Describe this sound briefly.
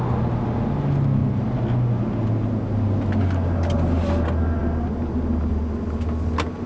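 Mazda 3 MPS turbocharged 2.3-litre four-cylinder engine heard from inside the cabin while driven on track. Its note rises under acceleration and drops several times as the driver lifts or changes gear, over steady road and wind noise.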